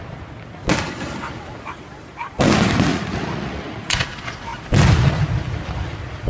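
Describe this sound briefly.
Aerial fireworks shells bursting in the sky.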